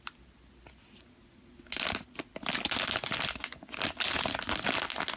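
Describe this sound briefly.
Plastic squishy-toy package crinkling as hands squeeze and turn it.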